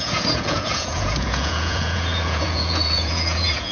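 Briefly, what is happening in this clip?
Komatsu crawler bulldozer working under load: a heavy diesel engine rising and falling, with high squeals and scrapes from its steel tracks and the stones it pushes.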